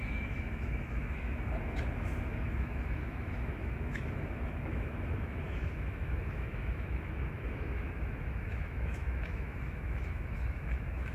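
Steady low road rumble of a moving vehicle, heard from inside, with a few faint clicks.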